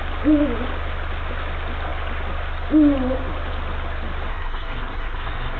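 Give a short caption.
Eurasian eagle owl hooting.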